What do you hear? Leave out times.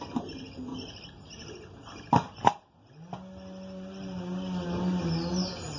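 Dove cooing in low, repeated rising-and-falling notes.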